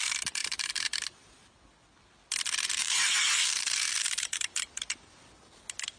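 Round baitcasting fishing reel ratcheting in rapid, buzzing clicks as line is pulled off the spool by a heavy hooked fish: a first run that stops about a second in, a second run from about two and a half seconds in that slows into separate clicks, then a few single clicks near the end.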